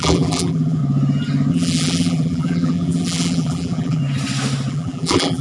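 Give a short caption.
A large stainless pot of vegetables boiling hard on a gas stove, giving a steady low rumbling drone.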